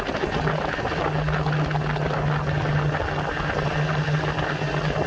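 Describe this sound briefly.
Snowmobile engine running steadily at cruising speed, heard from the rider's own sled, a constant low drone under a rush of noise.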